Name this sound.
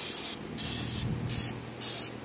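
aerosol spray can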